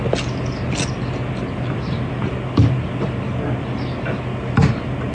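Spalding basketball bouncing: two sharp thuds about two seconds apart, the second louder.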